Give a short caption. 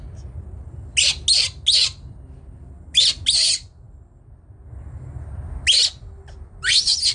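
Baby monkey giving short, shrill squeals again and again in irregular clusters.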